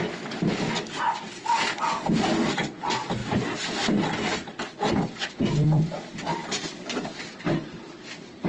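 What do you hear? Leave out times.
Irregular knocks and bumps of wooden boards being handled and set against wall framing, with a few short squeaks among them.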